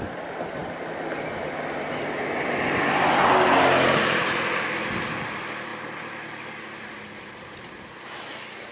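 A road vehicle passes close by. Its engine and tyre noise swells to a peak about four seconds in and then fades, the engine note dropping in pitch as it goes past. A steady high-pitched insect drone runs underneath.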